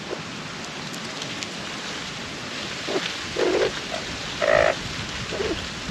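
Australian magpies making a few short, low calls close by: several brief calls in the second half, the loudest two about a second apart, over a steady background hiss.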